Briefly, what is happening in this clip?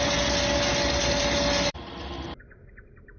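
Heavy CNC lathe turning a forged steel-type workpiece.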